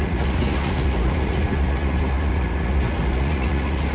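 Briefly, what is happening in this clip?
Scania CN94UB bus on the move, heard from inside the saloon: a steady deep diesel drone with road noise and scattered rattles.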